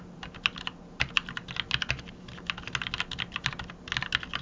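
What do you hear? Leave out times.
Anne Pro 2 mechanical keyboard fitted with NovelKey Cream switches lubed with Krytox 205g0, typed on steadily on a desk mat: a continuous stream of keystroke clacks with a few brief pauses.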